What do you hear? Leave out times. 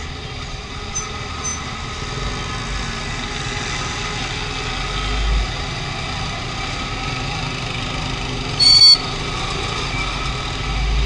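Busy street traffic heard from a moving motorcycle: engines of motorbikes, auto-rickshaws and cars, with wind rumbling on the microphone.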